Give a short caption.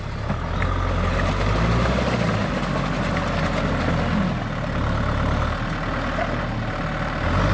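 Kubota M6040 tractor's diesel engine running steadily under load, driving a rear rotary tiller through wet paddy mud.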